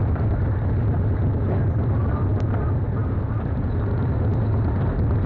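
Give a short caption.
Motorcycle engine running at low speed: a loud, steady low rumble.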